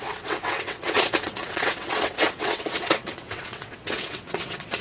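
Packaging being handled, rustling and crinkling in a quick, irregular run of light crackles.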